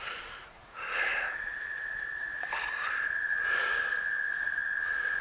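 A frog trilling: one long, steady, high-pitched trill that starts about a second in and carries on without a break.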